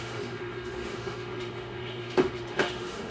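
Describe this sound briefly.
Tribest Green Star Elite twin-gear juicer running with a steady hum as it crushes and presses leafy greens.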